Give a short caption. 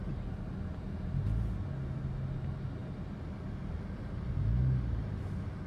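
Car engine running at low speed, heard from inside the cabin.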